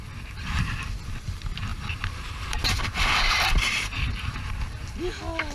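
On-deck sounds aboard a fishing boat as a yellowtail is brought up over the rail: a low rumble of wind and water, a sharp knock between two and three seconds in, then about a second of rushing, scraping noise, the loudest part. A short voice cry rises and falls near the end.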